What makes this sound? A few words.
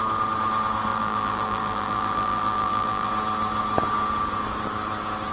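flushing machine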